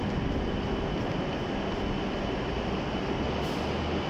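Steady hum and whir of a W7 series Shinkansen standing at the platform with its doors open, its onboard equipment running.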